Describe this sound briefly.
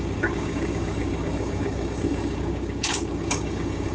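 John Deere compact tractor engine running steadily at idle.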